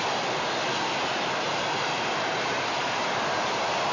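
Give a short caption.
Passenger train coaches passing close at speed: a steady, loud rush of wheels on rail.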